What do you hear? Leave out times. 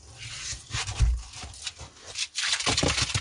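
Irregular wooden knocks, clunks and scrapes as an armful of split firewood logs is carried in and set down.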